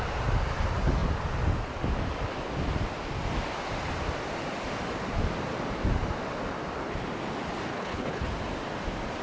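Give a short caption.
Surf washing on a beach, with wind buffeting the microphone in gusts.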